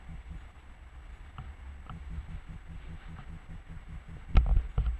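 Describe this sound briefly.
Tram rolling slowly with a low rumble.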